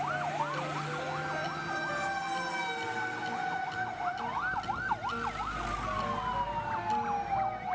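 Fire engine sirens sounding together: one slow wail rising and falling, overlapped by fast yelping up-and-down sweeps.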